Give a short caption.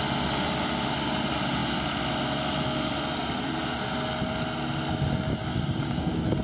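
Caterpillar compact track loader's diesel engine running under load as the machine drives and turns.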